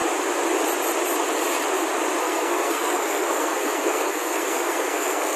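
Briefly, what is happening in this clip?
Shallow mountain stream running over rocks: a steady rushing of water.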